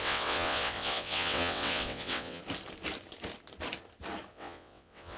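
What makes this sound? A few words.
plastic bag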